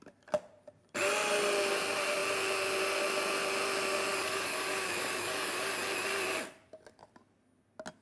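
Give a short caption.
Hand blender motor on a chopper-bowl attachment, blending curd cheese, olive oil and basil into a cream.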